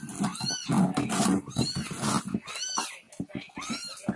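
Kittens mewing: repeated short, high cries that rise and fall in pitch, with lower scuffling noises underneath.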